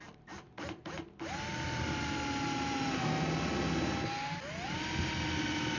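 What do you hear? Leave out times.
Milwaukee cordless drill working into pine: a few short trigger blips.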